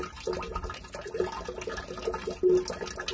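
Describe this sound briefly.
Water trickling from a spout into a stone water basin, with irregular plinking splashes that ring with a hollow tone.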